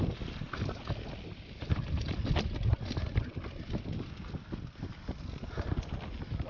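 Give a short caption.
Mountain bike descending a dry dirt trail: wind rushing over the microphone, tyres rolling over dirt and rock, and frequent sharp clicks and knocks from the bike's chain and frame over bumps.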